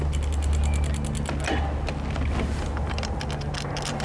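Brompton folding bicycle being folded by hand: a quick run of ratchet-like ticks, then scattered light metal clicks as the rear wheel swings under the frame and the handlebar stem folds down, with one sharper click a little under two seconds in.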